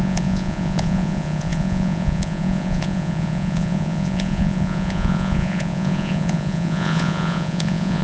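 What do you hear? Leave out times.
Steady low mechanical hum, like a motor running at constant speed, over a rough low rumble of wind on the microphone.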